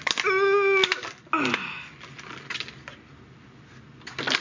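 Clear plastic blister package being pried and torn open by hand: clicks and crinkling plastic, a short high squeal near the start, and a burst of crackling near the end.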